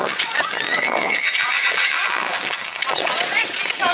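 Footfalls of a group of runners on a paved path, an irregular patter of many feet, with voices and one long high call in the first couple of seconds.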